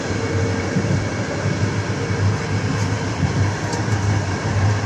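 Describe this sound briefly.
Railway passenger carriage running along the track, heard from inside the last car: steady wheel-on-rail running noise with a few brief knocks.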